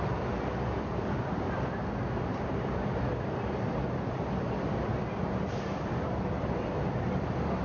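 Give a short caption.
Dense murmur of a large crowd of commuters talking and shuffling along a packed station platform and concourse, over a steady low hum.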